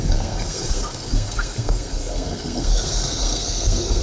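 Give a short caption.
Underwater sound of a sardine-run feeding frenzy: an uneven rushing, bubbling wash of water stirred by diving Cape gannets and dolphins, with a low rumble and a few faint high-pitched whistles.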